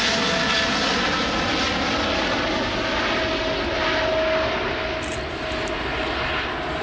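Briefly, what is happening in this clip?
Emirates Boeing 777 climbing away after takeoff, its twin jet engines at climb thrust.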